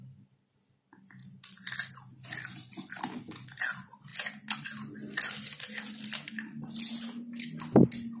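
Close-miked chewing of McDonald's crispy fried chicken (Ayam Goreng McD), crunching in quick bites about two or three times a second after a quiet first second and a half. One sharp, loud click comes at the very end.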